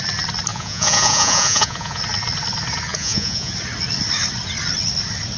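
Outdoor night ambience with animal calls: a steady, pulsing high-pitched trill and a short harsh call about a second in, over a continuous low rumble.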